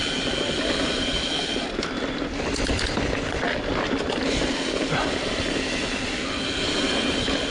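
Mountain bike riding along a dirt trail: a steady low rumble from the ride, with a run of sharp clicks and knocks from the bike about one and a half to three and a half seconds in.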